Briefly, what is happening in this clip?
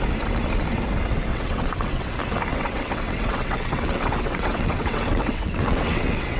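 Steady wind noise buffeting the microphone, with a heavy low rumble, as when a camera is carried along at speed.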